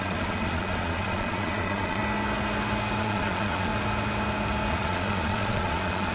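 WDS-620 BGA rework station running: a steady whir of its hot-air blowers and cooling fans, with a low hum and a few faint high tones that do not change.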